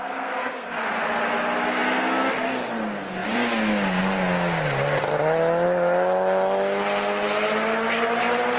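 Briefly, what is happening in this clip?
Rally car engine driven hard, revving high through the gears.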